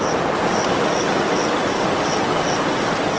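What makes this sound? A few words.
cricket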